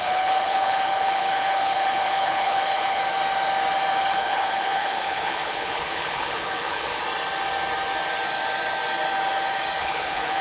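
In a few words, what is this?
hair dryer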